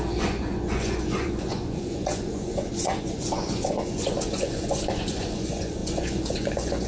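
A dog licking out a stainless steel bowl: faint, irregular wet licks with small clicks of the tongue against the metal.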